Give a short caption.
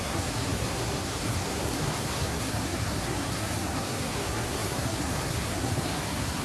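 Steady, loud rush of river water flowing through the Katulampa weir on the Ciliwung river, an even hiss across all pitches.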